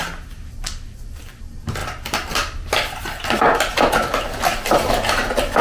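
Rustling and light plastic clicks of a reusable face mask and its packaging being handled, with two sharper clicks in the second half.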